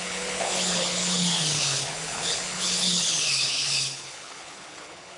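Electric power tool motor running with a loud hissing grind, its pitch sagging twice as if under load, then dying away about three and a half seconds in.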